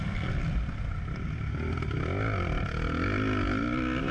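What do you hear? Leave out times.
Motocross dirt bike engine, heard from the rider's helmet camera, revving hard through the gears, its pitch repeatedly climbing and falling.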